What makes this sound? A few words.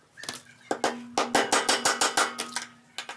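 hand tool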